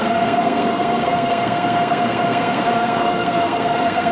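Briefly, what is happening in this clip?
A Shinkansen train pulls slowly in on the adjacent track.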